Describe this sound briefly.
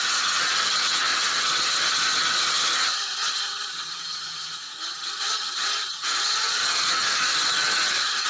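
Chevrolet trophy truck engine heard from inside the cab.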